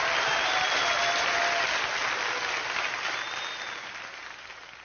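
Live concert audience applauding, the applause fading out steadily to near silence.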